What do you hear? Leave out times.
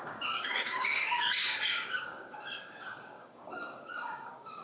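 A dog whining.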